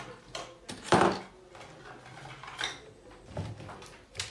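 A string of separate clinks and knocks from a plug and cables being handled while they are plugged in, the loudest about a second in.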